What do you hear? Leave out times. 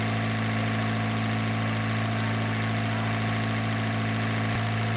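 Isuzu diesel generator engine running at a steady, unchanging speed, loud and even. Its glow plugs are dead, and it was brought to life with a flame at the intake.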